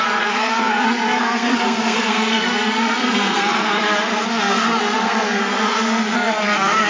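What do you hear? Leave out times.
Several classic 50cc two-stroke motocross bikes racing, their high-pitched engines buzzing and revving up and down over one another.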